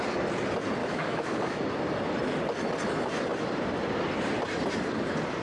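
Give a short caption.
Freight train tank wagons rolling past close by, their wheels clicking over the rail joints.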